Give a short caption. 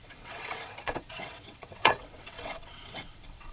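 Metal tools and parts clinking and knocking during hand work under a car, a dozen or so sharp clicks at irregular intervals.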